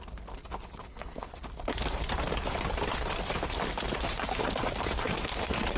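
Hooves of a herd of horses walking, many overlapping clip-clops in a dense, irregular patter that starts suddenly about one and a half seconds in after a short quiet stretch.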